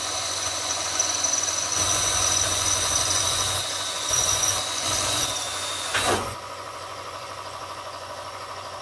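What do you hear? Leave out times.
Power drill boring holes in sheet-metal repair pieces for plug welds.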